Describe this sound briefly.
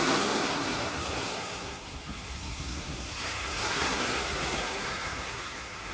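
Black Sea surf.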